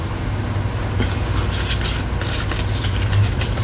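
Pokémon trading cards being handled: a quick flick of a card at the start, then a few faint scratchy slides and rustles of card stock, over a steady low hum.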